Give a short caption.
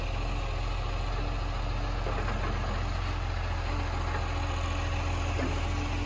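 Side-loader garbage truck's diesel engine running steadily while its hydraulic arm grabs, lifts and empties wheelie bins, with scattered sharp knocks and clunks from the bins and arm.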